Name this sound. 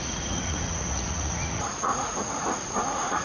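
duck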